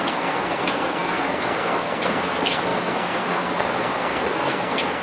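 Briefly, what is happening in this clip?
Heavy rain falling steadily on a concrete rooftop, a constant hiss with scattered sharper drop taps.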